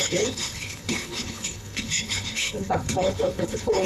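A metal spatula scraping and clinking against an iron tawa in quick irregular strokes as kothimbir vadi pieces are turned while shallow-frying in oil, with a light sizzle of frying underneath.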